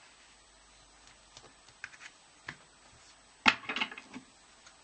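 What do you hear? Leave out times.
Small scissors snipping organza and tulle around embroidered wings: a few scattered snips.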